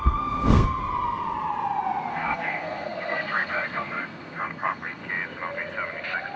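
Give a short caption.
Police siren wailing in a slow rise and fall.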